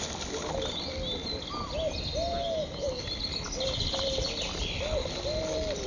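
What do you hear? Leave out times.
A bird cooing.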